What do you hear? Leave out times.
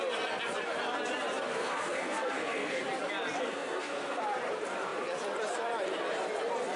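Crowd chatter: many voices talking over one another at a steady level.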